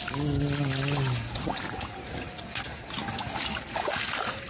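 Shallow muddy water splashing and trickling as fish thrash and are grabbed by hand. Scattered short splashes throughout, with a steady drawn-out call lasting about a second near the start.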